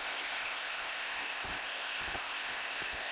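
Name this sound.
electric ratchet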